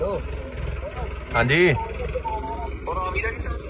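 Short, scattered bursts of a man's voice, the loudest a drawn-out call a little under two seconds in, over a steady low rumble.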